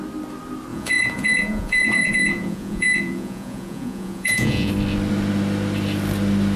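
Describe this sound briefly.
Microwave oven being set and started.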